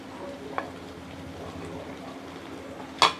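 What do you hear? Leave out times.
Wooden spatula stirring thick masala gravy in a nonstick pan over a low sizzle of the simmering gravy.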